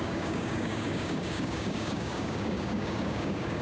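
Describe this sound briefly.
Freight train cars rolling past close by: container flatcars on steel wheels running over the rails in a loud, steady rumble and clatter.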